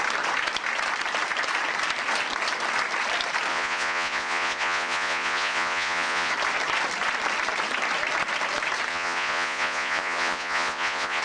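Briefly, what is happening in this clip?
Audience applauding: dense, steady clapping from many hands that keeps going without a break.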